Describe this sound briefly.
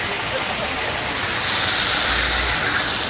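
Hot pans sizzling on the stove, where strip steaks are searing and a sugar-and-shallot sauce is cooking.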